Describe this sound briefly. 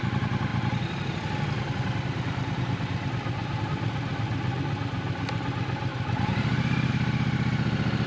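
Triumph Bonneville T120's 1200 cc parallel-twin engine idling at low speed, with a few short rises in revs.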